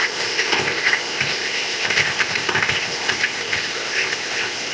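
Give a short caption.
A spoon briskly stirring coconut milk thinned with water in a bowl: quick, irregular clinks and scrapes of the spoon against the bowl with a light swish of liquid.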